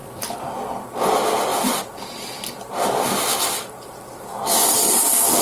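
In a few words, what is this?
noodle slurping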